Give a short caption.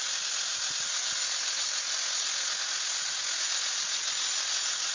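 Angle grinder running with its disc grinding rust off an iron pipe: a steady high-pitched whine over a gritty hiss.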